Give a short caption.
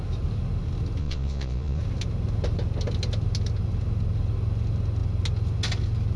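Engine and road noise heard from inside a moving vehicle's cab.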